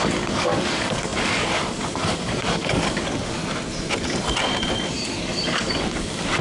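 Burger patty sizzling on a hot griddle over a propane camp stove: a steady frying hiss with scattered pops and clicks.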